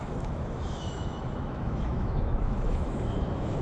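Steady low rumble of road traffic, with a faint brief high thin sound about a second in.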